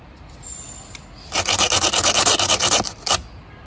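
A sealant pen's tip rubbed quickly back and forth over a rubber tyre-repair plug, a dense rasping scrape of about ten strokes a second for a second and a half, coating the plug with sealant, followed by one sharp click.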